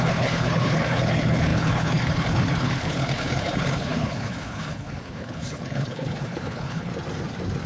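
Tractor diesel engine running steadily as it powers a PTO-driven sugarcane cutter through the cane; the sound becomes quieter and duller about four and a half seconds in.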